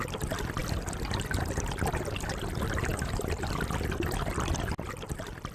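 Running water trickling and splashing like a stream, with many small splashes throughout. It fades out near the end.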